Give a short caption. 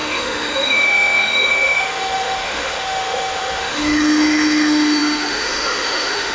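Corded electric drill running steadily, spinning an engine valve chucked by its stem while a red abrasive scrub pad is held against it to scrub off carbon.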